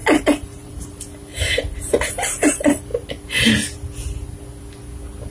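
A woman laughing, a quick run of laughs at the start trailing off into a few soft chuckling breaths, then faint room tone.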